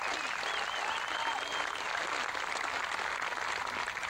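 Crowd of people applauding steadily, with a few faint calls over the clapping.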